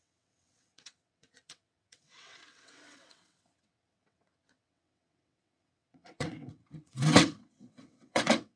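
Plastic CD tray of a Sony CMT-CP33 micro hi-fi being slid in and out of its loader by hand, moving freely now that its fault is fixed: a few faint clicks and a soft sliding rasp, then a cluster of louder plastic knocks and clatter near the end, the loudest about seven seconds in.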